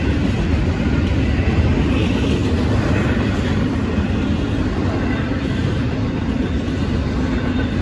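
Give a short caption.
Union Pacific intermodal stack train's double-stack container cars and trailer flatcars rolling through a grade crossing. The wheels make a steady rumble on the rails, with repeated clicks as they pass over the crossing.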